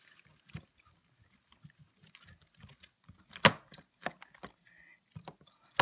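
Sticky homemade glue-and-borax slime being kneaded and stretched by hand in a plastic tub, with scattered clicks and knocks of the tub against the table. The loudest knock comes a little under three and a half seconds in, another about five and a half seconds in.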